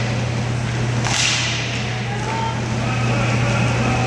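A single sharp crack about a second in, typical of a hockey stick striking the puck or the puck hitting the boards during play, heard over a steady low hum.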